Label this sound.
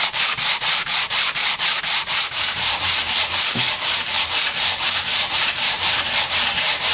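sandpaper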